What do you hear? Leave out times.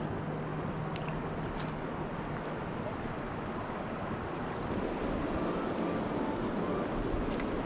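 Steady rush of flowing water at a stream-fed trout pond, with a few light clicks.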